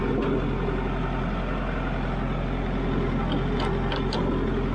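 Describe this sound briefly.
Kubota MX5400 tractor's four-cylinder diesel engine running steadily at low speed.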